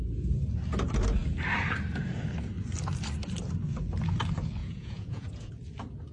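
A door clicks open with a sharp knock about a second in, over a steady low rumble. A few lighter clicks follow.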